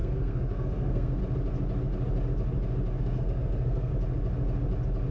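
Brockway semi truck's engine idling steadily, heard from inside the cab.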